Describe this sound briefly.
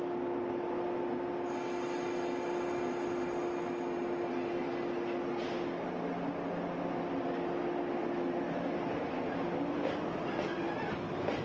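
Electric multiple-unit commuter train pulling out of the station.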